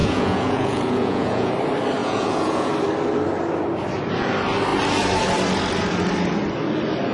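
Racing pickup trucks' engines running hard at speed on a short oval, loud and steady. The sound swells as the trucks pass, once right at the start and again about four to five seconds in.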